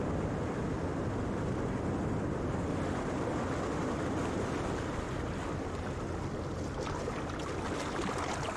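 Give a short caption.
Ocean surf.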